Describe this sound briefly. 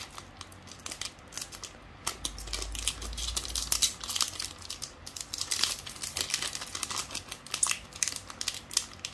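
Foil wrapper of a Pokémon trading-card booster pack crinkling and tearing as it is worked open by hand, in irregular crackles that come loudest in a cluster late on.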